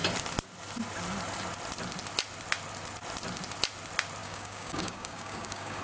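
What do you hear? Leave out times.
Boiled, sea-salted king crab legs sizzling on a wire grill over an open gas flame, a steady hiss full of sharp crackles and pops. A few louder knocks come through.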